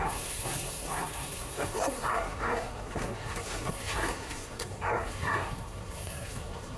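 An animal giving about seven short pitched calls, a second or so apart, over a low steady hum.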